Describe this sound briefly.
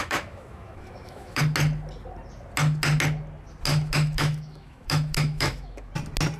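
Mallet striking a wood chisel to chop a mortise in a timber.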